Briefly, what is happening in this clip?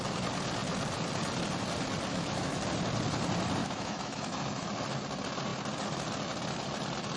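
Supercharged, nitro-burning engine of a front-engined AA/Fuel dragster running loud and steady at the starting line.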